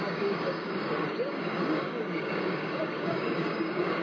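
Shortwave AM broadcast of Rádio Nacional da Amazônia on 6180 kHz, played through a Toshiba RP-2000F receiver: a steady hiss of static with a faint voice under it.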